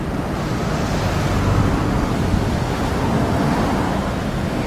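Wind rushing and buffeting on the microphone, swelling about a second in.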